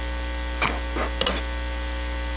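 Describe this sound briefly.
Low, steady electrical mains hum, with a few faint scattered clicks and knocks.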